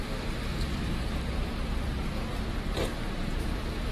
Keelung, Taiwan - Thunderstorms and Traffic Sound
Thunderstorms, Traffic Sound
Keelung City, Taiwan